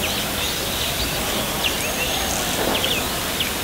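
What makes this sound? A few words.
animal calls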